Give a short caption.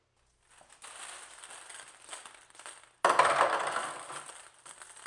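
Two separate knocks.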